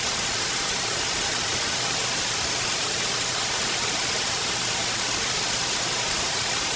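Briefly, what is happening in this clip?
A continuous, steady high-pitched 11237 Hz sine-wave test tone at one unchanging pitch and level, the kind played to test speakers and shake dust and water out of them.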